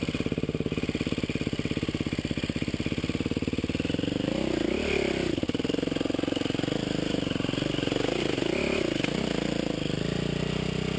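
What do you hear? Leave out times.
Dirt bike engine running on a trail ride, its pitch rising and falling with the throttle, with the scrape and crunch of the bike through dry leaves and brush.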